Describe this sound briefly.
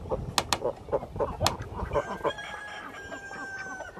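Indian Runner ducklings peeping in quick runs of short high chirps, with rustling in the nest straw.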